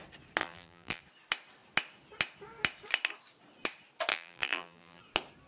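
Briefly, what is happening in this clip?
Hand hammer forging a red-hot steel knife blade on a post anvil.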